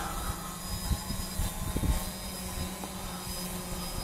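Wind buffeting the microphone in a strong gusty breeze: a low, uneven rumble that rises and falls slightly.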